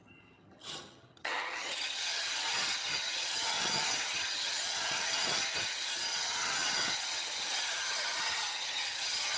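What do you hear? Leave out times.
Angle grinder running, its abrasive disc grinding scale off the surface of a steel bar to clean it for forge welding.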